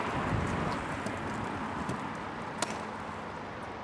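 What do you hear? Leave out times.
Stunt kick scooter wheels rolling over pavement, a steady rolling noise with a few sharp clacks of the deck or wheels hitting a ledge or paving joints.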